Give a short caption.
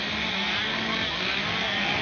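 Outdoor crowd din: many indistinct voices over a steady low rumble.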